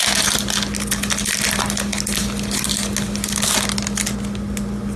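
Foil wrapper of a Pokémon trading-card booster pack crinkling as it is torn open and the cards are pulled out. It comes as a run of sharp crackles, loudest near the start, that die down about four seconds in.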